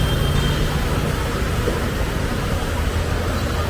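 Steady low rumble of city street background noise, traffic-like, with no distinct events.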